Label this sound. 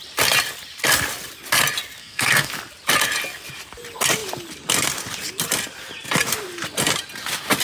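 knocking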